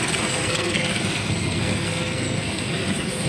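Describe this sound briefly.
Passenger coaches rolling slowly past on steel wheels, a steady rumble of wheels on rail joints. Faint squealing tones come and go as the train brakes into the station.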